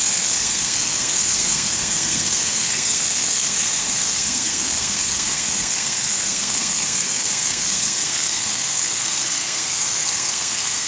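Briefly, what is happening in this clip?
Hail coming down hard on grass and stony ground.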